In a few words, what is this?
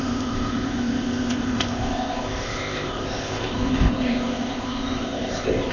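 elevator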